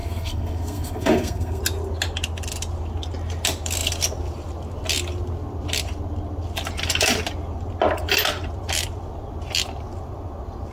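Scattered metallic clinks and clicks of hand tools and engine parts being handled, with a few sharper knocks, over a steady low hum.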